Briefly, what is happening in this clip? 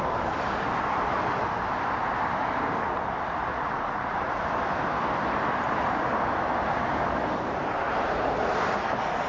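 Dual-carriageway traffic: a steady stream of lorries, vans and cars passing, mostly tyre noise on the road with engine hum, swelling and fading as each vehicle goes by.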